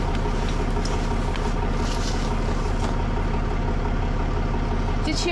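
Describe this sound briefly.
Tow truck engine idling steadily.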